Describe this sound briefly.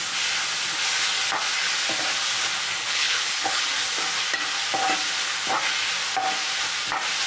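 Onion, capsicum and green chilli slices coated in soy sauce, chilli sauce and ketchup sizzling steadily in a frying pan while being stirred, with about ten light clicks and scrapes of a metal spoon against the pan.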